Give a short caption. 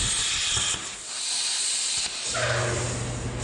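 Plasma cutter cutting steel: a loud hiss of air and arc in several runs with short breaks between them.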